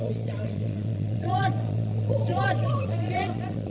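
Footballers' distant shouted calls across the pitch, three short shouts in the second half, over a steady low hum.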